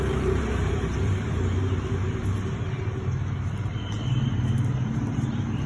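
Steady low rumble of road traffic, with a faint engine hum that fades out about halfway through.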